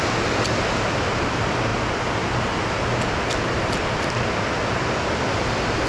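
Steady rushing noise of wind and water around a boat, with a low steady hum underneath and a few faint ticks.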